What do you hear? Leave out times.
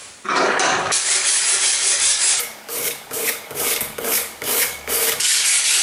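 Wooden ash knife handle being shaped.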